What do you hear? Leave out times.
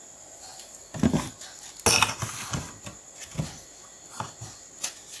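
Woven bamboo rice baskets (ceting) being handled.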